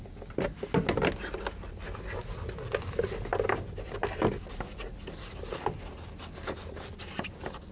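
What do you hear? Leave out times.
Hard plastic air cleaner housing being handled and worked into a truck's engine bay: irregular light clicks, taps and scrapes of plastic against plastic and nearby parts, with a few sharper knocks.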